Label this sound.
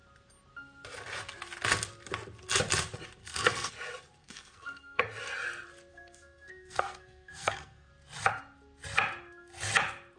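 knife chopping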